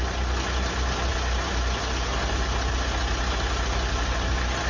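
VW Crafter's newly fitted replacement 2.0 TDI four-cylinder turbodiesel engine idling steadily with the bonnet open.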